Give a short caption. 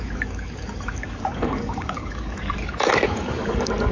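Water trickling steadily.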